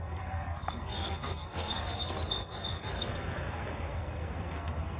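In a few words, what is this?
bird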